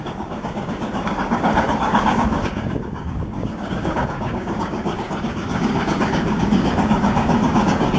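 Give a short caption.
BR Standard Class 4MT 2-6-0 steam locomotive 76079 working a train, its exhaust and the running of the train heard together.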